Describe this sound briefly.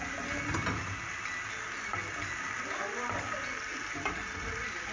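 Ackee and saltfish sizzling in a frying pan as a metal spoon stirs it.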